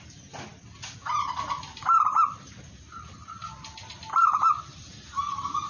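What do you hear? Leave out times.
Zebra dove (perkutut) cooing.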